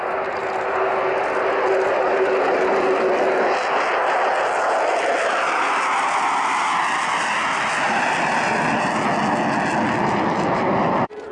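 Jet engines of a pair of twin-engine F-15J fighters running at full power as they take off and climb out. The loud steady rush shifts into a sweeping, phasing tone as they pass. The sound cuts off abruptly near the end to a quieter jet sound.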